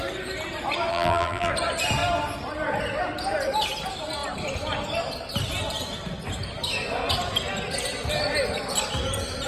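Players' and spectators' voices echoing around a large gymnasium, with a basketball bouncing on the hardwood floor now and then in irregular thumps.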